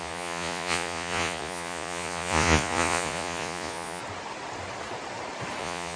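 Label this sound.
tent fabric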